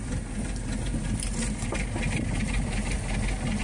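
Fishing boat's engine running steadily at low pitch, with a few faint clicks over it.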